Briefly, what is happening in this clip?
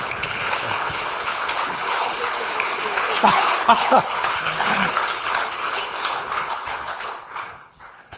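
Audience applauding.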